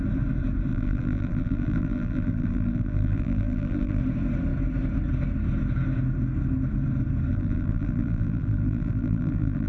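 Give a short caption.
Light experimental aircraft's engine and propeller running steadily on the ground, heard from inside the closed-canopy cockpit as an even drone with a constant pitch.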